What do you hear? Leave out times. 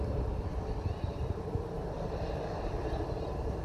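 Twin Pratt & Whitney PT6A-60A turboprop engines of a Beechcraft King Air 350ER running on the ground with a steady low rumble and a faint hum.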